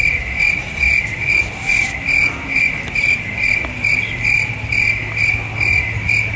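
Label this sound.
insect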